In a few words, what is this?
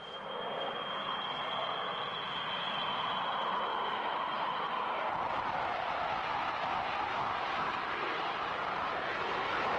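jet aircraft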